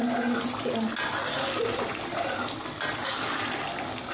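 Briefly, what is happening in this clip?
Chili sambal with squid bubbling and sizzling in a wok as a spatula stirs it, the spatula knocking and scraping on the pan several times.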